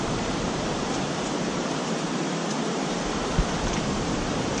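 Steady rush of flowing stream water, with one short, soft low knock about three and a half seconds in.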